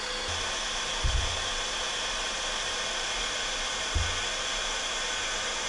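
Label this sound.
hiss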